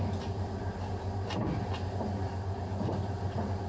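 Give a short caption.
A few dull knocks of a metal spoon against a plate while eating.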